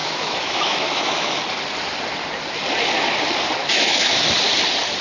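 Sea waves washing on the shore, a steady rushing hiss, with a brighter hiss setting in about four seconds in.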